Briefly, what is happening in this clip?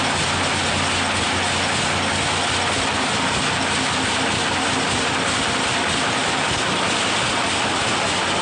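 Automatic wire nail making machine running at production speed, turning out nails: a loud, steady, rapid mechanical clatter over a steady low hum.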